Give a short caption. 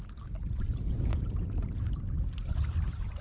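Wind buffeting the microphone in a loud, steady low rumble, with small waves lapping against shoreline rocks.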